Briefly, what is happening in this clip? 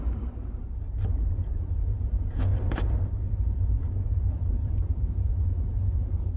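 Steady low road rumble inside a moving car's cabin.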